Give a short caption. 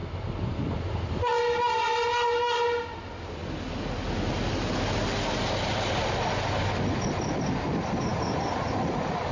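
Passenger trains running past on the track, the sound changing abruptly several times.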